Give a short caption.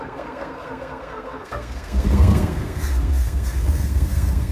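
1965 Dodge A-100's 318 V8 cranking on the starter while flooded.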